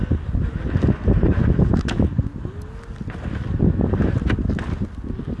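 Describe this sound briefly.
Inmotion V11Y electric unicycle riding over concrete, its hub motor giving a thin whine that rises and falls in pitch with the wheel's speed, over rolling and wind noise on the microphone.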